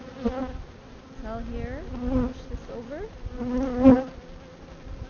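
Honeybees flying around an opened hive, buzzing close past the microphone in several passes. Each pass is a humming drone whose pitch bends as the bee goes by. The loudest pass comes about four seconds in, and it is quieter after that.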